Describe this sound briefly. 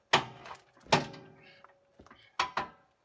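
Sharp metal clanks, each with a short ring.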